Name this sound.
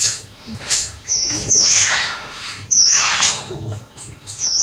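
animal calls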